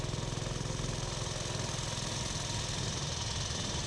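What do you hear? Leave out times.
Briggs & Stratton 6.5 hp Intek OHV single-cylinder engine of a homemade mini bike running steadily under throttle while riding.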